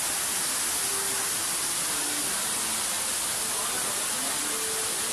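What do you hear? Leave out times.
Multi-storey indoor water-curtain waterfall pouring steadily, an even rush of falling water, with faint voices of shoppers underneath.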